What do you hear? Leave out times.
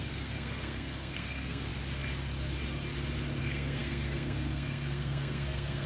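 Steady low mechanical hum under a constant hiss.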